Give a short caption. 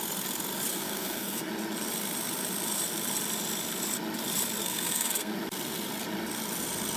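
Wood lathe turning a segmented blank of glued pale and red wooden rings while a turning gouge cuts into it: a continuous rough scraping of steel on spinning wood, its high hiss dropping out briefly many times.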